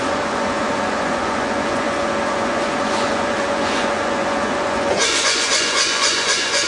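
Forging power hammer running with a steady hum and a held tone, then about five seconds in it starts striking at about three blows a second as a glowing steel bar is worked between its dies.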